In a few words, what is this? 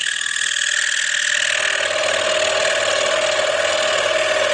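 scroll saw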